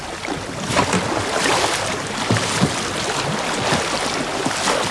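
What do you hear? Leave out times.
Several kayakers paddling on a lake: paddle blades dipping and splashing in the water at an irregular pace, over a steady wash of water noise.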